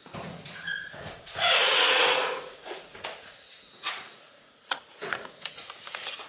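A loud hissing rush lasting about a second, about one and a half seconds in, then footsteps and small sharp clicks as people walk through a doorway into a room.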